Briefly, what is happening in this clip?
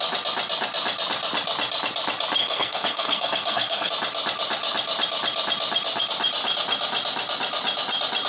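Homemade candle-heated soda-can Stirling engine running.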